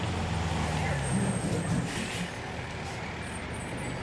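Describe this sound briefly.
Fire engine pulling up: its engine note drops as the truck slows.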